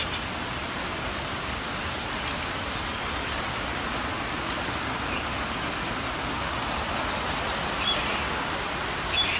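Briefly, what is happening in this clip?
Steady rushing wind noise, with a few short bird chirps and a brief rapid trill scattered through it.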